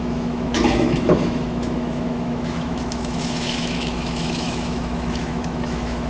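Lodge cast iron skillet set down on a gas stove's iron grate, knocking a couple of times about half a second in, then a serving spoon crunching and scraping through the crisp baked breadcrumb crust of macaroni and cheese. A low steady hum runs underneath.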